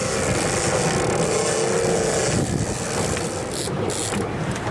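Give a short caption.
Twin Honda 150 four-stroke outboard motors running.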